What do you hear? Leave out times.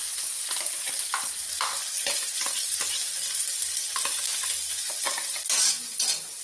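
Chopped green chilli, ginger and garlic frying in oil in a kadai, a faint steady sizzle.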